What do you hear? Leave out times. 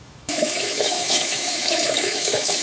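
Bathroom sink faucet running into the basin as a mud face mask is rinsed off.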